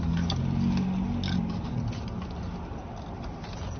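A reusable fabric shopping bag rustling and crinkling as hands rummage inside it and draw out a handbag, with scattered light clicks. A low hum sits underneath and fades away about halfway through.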